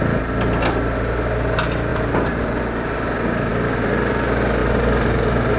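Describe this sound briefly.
Metal tool clicks and clinks, one with a short bright ring, as a car's intercooler is unbolted and lifted out, over a steady low machine hum.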